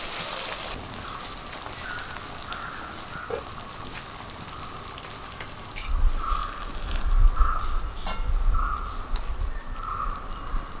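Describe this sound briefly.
Thick spicy masala gravy simmering in a cast-iron kadai over a wood fire, bubbling and sizzling with a steady hiss that steps louder and softer a few times.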